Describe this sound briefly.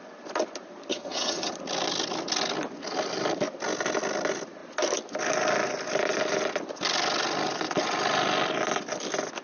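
A red crayon scratching across a coloring book page in continuous strokes, with short pauses and a few sharp taps.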